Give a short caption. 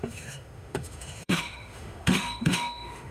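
Steel cleaver chopping green onions on a wooden chopping block: about six uneven chops, the last three loudest, each leaving the blade ringing briefly.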